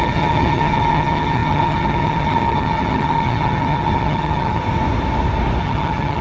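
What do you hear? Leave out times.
CRH 'Harmony' high-speed electric train pulling out of the station, its traction motors whining over the rumble of the wheels.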